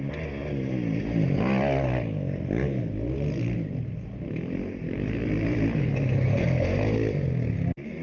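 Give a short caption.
Off-road racing motorcycle engines revving hard, the engine note rising and falling again and again through gear changes.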